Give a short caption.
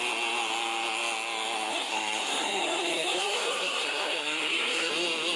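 Go-kart engine running under changing throttle.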